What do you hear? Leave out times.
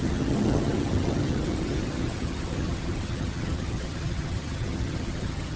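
Thunderstorm.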